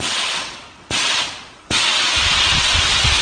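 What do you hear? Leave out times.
Steam iron firing shots of steam.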